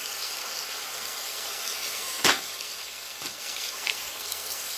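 Tomatoes and onion sizzling in hot oil in a pressure cooker over a high flame, a steady hiss, with one sharp knock about two and a half seconds in.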